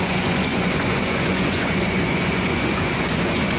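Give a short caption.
Garden hose running water into a plastic kiddie pool: a steady rushing and splashing, with a few light knocks scattered through.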